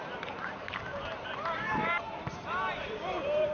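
Shouts and calls from players and spectators at a football match, with a couple of short sharp knocks.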